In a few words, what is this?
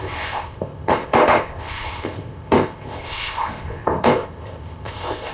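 wood rubbing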